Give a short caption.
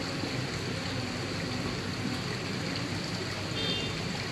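Steady rushing and splashing of aquarium water, with a low hum underneath, as from the tank's aeration and filtration.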